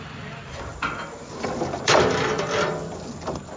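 A single sudden clunk a little past halfway through, with fainter knocks before and after it.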